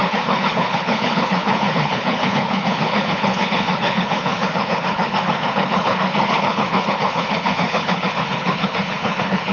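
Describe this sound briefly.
BR 50 two-cylinder 2-10-0 steam locomotive working steadily with its train, a loud, even, unbroken running sound with no pauses.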